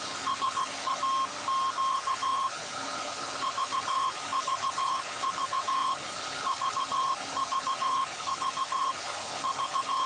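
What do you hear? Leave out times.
Morse code from the SAQ Alexanderson alternator's 17.2 kHz longwave transmission, heard through a web-based software-defined radio receiver in CW mode: a tone near 1 kHz keyed on and off in dots and dashes over a haze of radio static, with a few longer pauses between groups.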